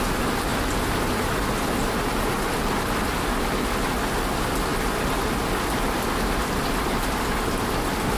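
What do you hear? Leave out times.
Steady, even rainfall with no let-up or change.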